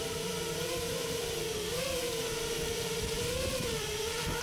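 FPV racing quadcopter's brushless motors (2307 size, 2450KV) with 5-inch props, whining steadily as heard from the quad's own onboard camera, the pitch bending up a little now and then with throttle. Just before the end comes a sharp knock as the quad comes down, and the motor sound drops away.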